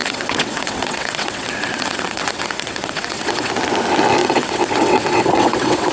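Rain falling: a faint, even hiss of scattered drops, with a couple of sharper clicks near the end.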